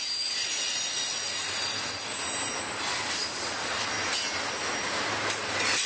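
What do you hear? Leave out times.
Freight train rolling past with its wheels squealing on the rail.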